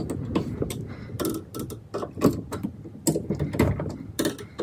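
Flat-blade screwdriver turning the slotted brass isolation valves under a combi boiler to shut off its water supply: a faint, irregular scatter of small metallic clicks and scrapes.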